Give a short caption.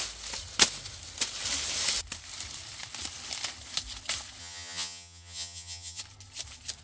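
Dry sugarcane leaves and stalks rustling and crackling as they are handled and pulled.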